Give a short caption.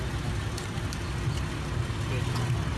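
Steady low rumble of an idling car engine, with a few light clicks over it.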